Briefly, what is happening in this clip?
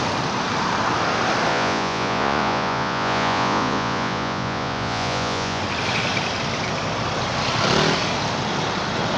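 Steady road traffic noise.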